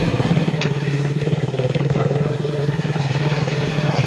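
The hay baler's diesel engine running steadily, with an even low rhythm.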